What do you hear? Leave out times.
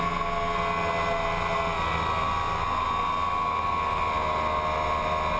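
Yamaha sport bike engine running at high, steady revs with heavy wind rush past the bike, held at nearly constant pitch through a long fast corner.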